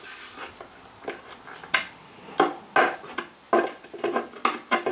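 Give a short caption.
Mahogany being sanded by hand with 220-grit sandpaper: quick back-and-forth rasping strokes, in three stretches.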